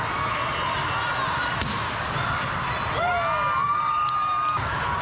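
Volleyball hall din: crowd chatter and balls knocking on the wooden courts. About two and a half seconds in, players shout and cheer, with one long held cry, as they win the point.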